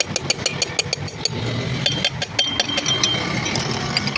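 Ratchet wrench clicking in two quick runs of about eight clicks a second, a short pause between them, then a few scattered clicks.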